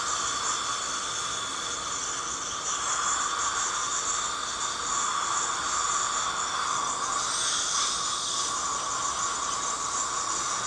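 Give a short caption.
Ultrasonic dental scaler running with its water spray, a steady high whine and hiss as the vibrating tip scales heavy tartar off the teeth.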